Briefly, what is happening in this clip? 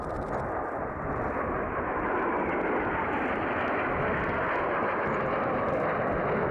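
Blue Impulse Kawasaki T-4 jet passing.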